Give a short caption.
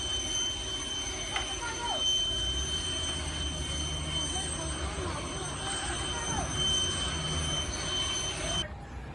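Steady high-pitched jet whine over a broad rush of noise from a Boeing 747 on an airport apron.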